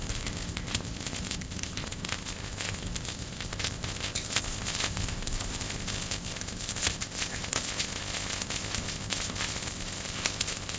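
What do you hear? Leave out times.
Twig fire burning.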